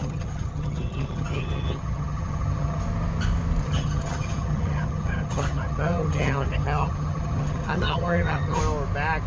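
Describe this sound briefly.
A heavy loader's diesel engine running under load, heard from inside its cab as the machine crawls onto a lowbed trailer.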